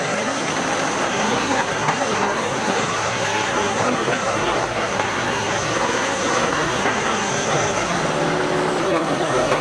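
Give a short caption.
Heavy diesel engine of a Caterpillar 245B excavator running under working load, its note rising and falling as the hydraulics work.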